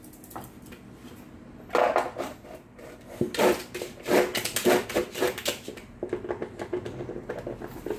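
Yellow plastic dog bowl knocking and scraping on the floor as a small dog drops it and pushes it about with its nose and paw: one sharp knock about one and a half seconds in, a run of loud clattering knocks a little later, then lighter rapid taps.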